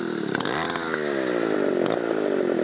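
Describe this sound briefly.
Solo 642 two-stroke chainsaw engine (106 cc) revved and allowed to fall back a few times.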